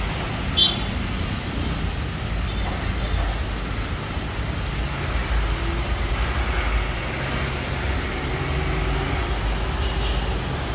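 Steady low rumble of road traffic, with one sharp click about a second in.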